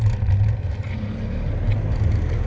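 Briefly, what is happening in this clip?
Riding a bicycle on a wet road: wind rushing over the handlebar camera's microphone with tyre noise, a steady low rumble.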